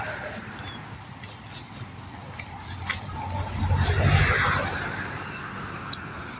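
Outdoor background noise of a parking lot, rising to a louder swell of low rumble and hiss about halfway through, with a few faint clicks.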